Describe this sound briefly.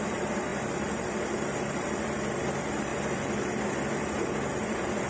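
Large band sawmill running, its blade sawing lengthwise through a big log, a steady loud mechanical noise with a high whine.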